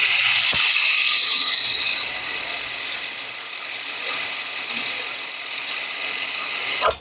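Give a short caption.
Electric parking brake motor on a 2020 Infiniti QX50 rear caliper running its gear drive as a scan tool commands it to release and wind the piston back for a pad change.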